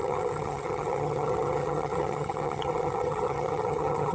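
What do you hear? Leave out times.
Steady distant rumble of a four-engine jet airliner cruising high overhead.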